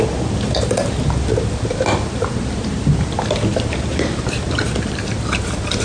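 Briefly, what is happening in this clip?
Young Great Dane chewing a raw carrot: faint, irregular crunches and clicks.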